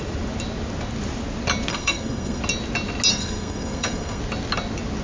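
Screw-type brake caliper piston compression tool being turned against the front caliper of a 2010 Mini Cooper, pushing the piston back in. It gives a few scattered metallic clicks and clinks, the loudest a little past halfway, over a faint steady hum.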